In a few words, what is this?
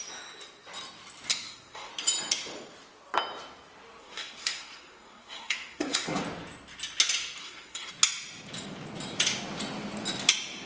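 metal parts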